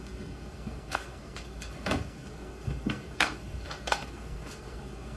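Oracle cards being handled: a handful of sharp snaps and taps as cards are drawn from the deck and laid on the table, over a low steady hum.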